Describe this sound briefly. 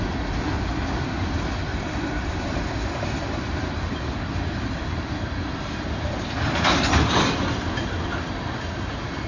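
Freight train of tank cars, hoppers and boxcars rolling steadily over a stone-arch railroad viaduct: a continuous low rumble of wheels on rail.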